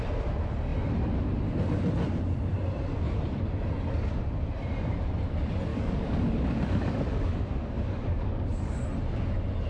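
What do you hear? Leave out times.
Double-stack intermodal freight train passing close by: a steady, loud rumble of steel wheels on rail with a regular clickety-clack of wheels over rail joints.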